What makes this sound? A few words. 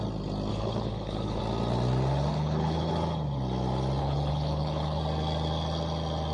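car engine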